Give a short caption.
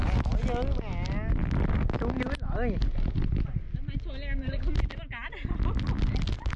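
Wind buffeting the action camera's microphone: a loud, continuous low rumble broken by sudden thumping gusts, with people's voices talking underneath.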